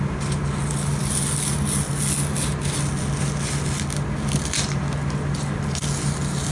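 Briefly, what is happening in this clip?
Masking tape being peeled off the edges of a watercolour sheet, heard as a faint tearing rustle in several stretches.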